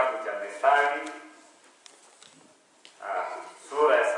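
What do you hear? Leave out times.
Speech only.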